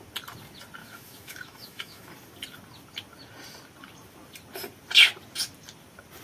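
Mouth sounds of a man eating wet water rice (pakhala) and curry with his fingers: scattered chewing smacks and lip clicks, with one louder, sharper sound about five seconds in.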